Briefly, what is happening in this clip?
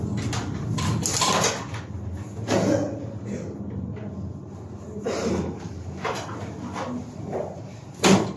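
Indistinct talking, mixed with repeated short knocks, clicks and scrapes from hands working with electrical cables overhead.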